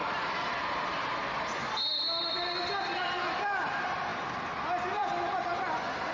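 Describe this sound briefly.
Indistinct shouting from coaches and spectators echoing around a wrestling hall.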